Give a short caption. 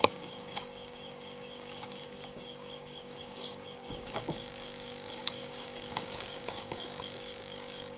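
Steady faint electrical hum over low hiss, broken by a handful of light, sharp clicks and knocks scattered through.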